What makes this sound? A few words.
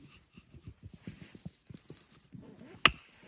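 wood chopping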